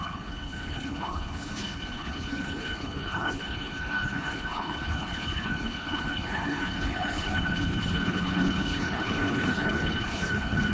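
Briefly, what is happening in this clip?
MEMU train coaches rolling past, the wheels clicking over rail joints at a regular beat under a steady high whine.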